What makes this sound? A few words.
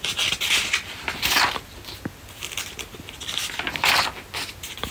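paper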